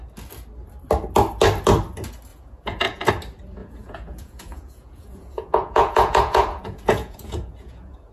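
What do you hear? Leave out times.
Bursts of rapid knocks and clinks: a knife rapping on an upturned metal flan mold set on a ceramic plate, to loosen a flan that is stuck inside. There are four or five bursts of quick strikes, with short pauses between them.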